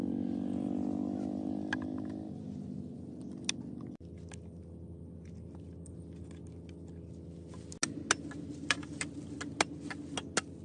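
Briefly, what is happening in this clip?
Knife blade striking and notching a green bamboo stalk.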